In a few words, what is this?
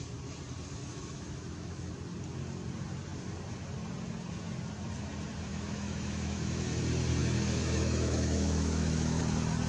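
vehicle engine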